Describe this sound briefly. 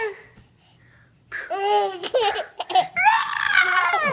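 A baby laughing: several bouts of high-pitched giggles and belly laughs with short quiet pauses between them.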